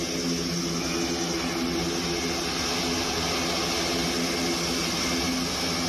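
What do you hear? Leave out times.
Airbus A400M's four turboprop engines and eight-bladed propellers running as the aircraft taxis past.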